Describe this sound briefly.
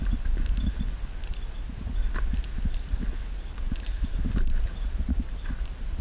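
Footsteps and scrambling on rock: irregular knocks and scuffs.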